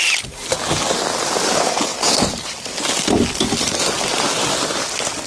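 Irregular rustling, shuffling and knocks of a person crawling across a cramped attic carrying a drill, with a short rising-and-falling whine at the start and a loud thump about three seconds in.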